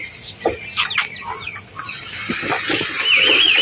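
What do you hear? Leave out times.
Wild birds chirping and calling.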